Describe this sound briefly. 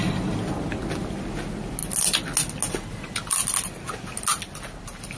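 A crisp, hollow pani puri shell cracking as fingers break a hole in it.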